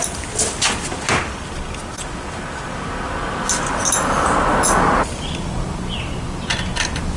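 Handling noise from a moped's finned engine cylinder turned over in the hands on a workbench: light metallic clicks and taps, a soft rubbing hiss for about two seconds midway, and a few more clicks near the end.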